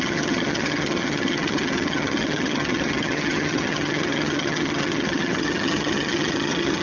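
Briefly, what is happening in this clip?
Sulzer 12LDA28 twelve-cylinder diesel engine of a 060-DA (LDE2100) diesel-electric locomotive running hard under power, heard from beside the engine hood at the cab window.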